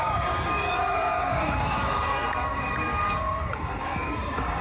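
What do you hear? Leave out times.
Crowd shouting and cheering.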